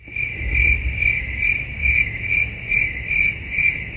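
Cricket chirping: a faint, high, even chirp repeating a little over twice a second.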